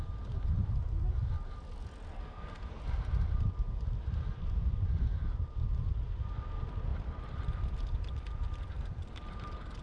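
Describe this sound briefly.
Wind buffeting the microphone of a moving bicycle ride, coming in gusts, with a faint steady high whine underneath.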